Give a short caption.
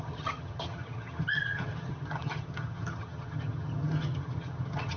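Small dog yipping and barking in short sharp bursts.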